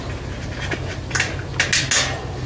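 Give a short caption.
Pre-painted steel snap-lock standing seam roof panels being handled and fitted together.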